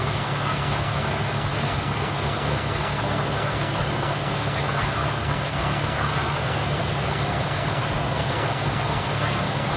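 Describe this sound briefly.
Steady low mechanical drone, like a running engine, with an even hiss above it.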